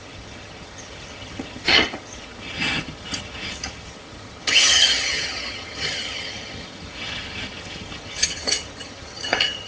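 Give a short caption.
Aluminium tube being handled in a tube bender.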